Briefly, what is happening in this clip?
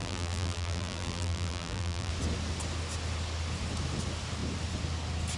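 Wind buffeting the camcorder microphone at the lakeshore: a steady low rumble with a hiss over it.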